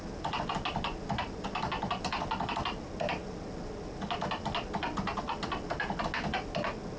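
Typing on a Commodore PET (CBM) computer keyboard: two runs of quick key clicks, each about three seconds long, with a short pause between them.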